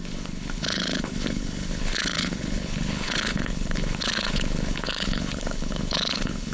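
Domestic cat purring: a steady low rumble that swells with each breath, about once a second.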